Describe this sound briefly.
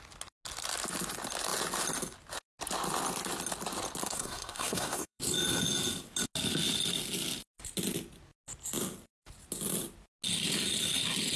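Clear plastic packaging bags crinkling and tearing as they are handled and opened, in short bursts that stop abruptly.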